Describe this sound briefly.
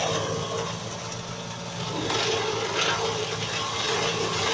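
Tehnos flail mulcher on an Antonio Carraro TRX 6400 tractor shredding dry grass and brush: the tractor engine runs steadily under load beneath a constant noisy churn of the flails, full of sharp snaps of stems being smashed.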